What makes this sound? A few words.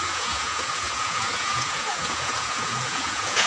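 rain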